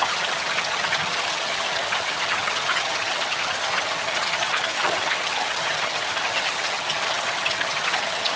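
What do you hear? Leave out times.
Steady rain falling on leaves: an even hiss with many small, scattered drop ticks.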